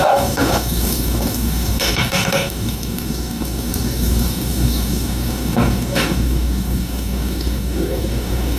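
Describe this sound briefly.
Chopped garlic frying in oil in a pot with a low, steady sizzle. A metal spoon stirs and scrapes against the pot in repeated bursts of clinks.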